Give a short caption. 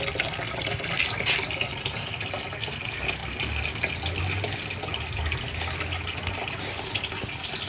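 Water from a garden hose pouring and splashing into a partly filled tank, a steady gushing fill.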